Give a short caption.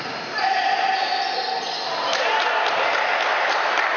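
Basketball game in a gym: players' voices shouting and calling, echoing in the hall, over the ball bouncing on the court floor.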